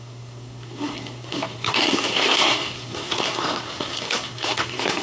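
Plastic snack pouch crinkling as it is handled, a quick run of sharp crackles starting about one and a half seconds in.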